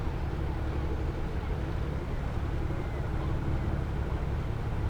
Soundscapes > Urban
BOATMotr Motor boats in the bay with seagulls, evening at the tip of Långö, Karlskrona, Sweden
Recorded 20:48 19/07/25 On the island of Långö, where you can hear seagulls flocking around small islands in the bay of the town. Several motor boats cruise around this evening, sometimes passing in front of the microphone. Once a person with their dog walks past, some bicyclists, and splashing from a moored boat. At times distant motor bikes from the town are heard. Zoom H5 recorder, track length cut otherwise unedited.
Bay, Boats, Cruising, Evening, Field-Recording, Island, Karlskrona, Motor, Passing, Rumble, Sea, Seagulls, Seaside, Sweden, Town, Traffic, Wailing, Water